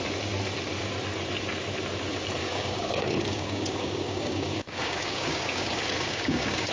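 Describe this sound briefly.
A stainless pan of peanuts in their shells boiling on the stove, a steady bubbling hiss. Scattered knocks and clicks come as a wooden spatula stirs the shells against the pan.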